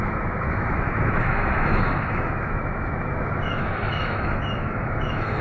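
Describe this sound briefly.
Inside a moving city bus: its engine running and tyre and road noise, steady throughout.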